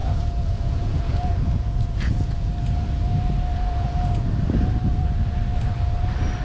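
Wind buffeting the microphone of a bike-mounted action camera while riding, a loud low rumble. A steady high-pitched tone runs over it and cuts off at the very end.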